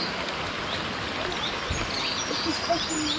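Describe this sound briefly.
Birds calling over the steady rush of running water.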